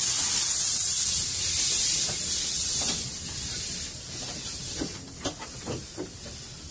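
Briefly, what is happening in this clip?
Steam hissing loudly from the cylinder drain cocks of Hudswell Clarke steam locomotive No. 1238 as it moves off.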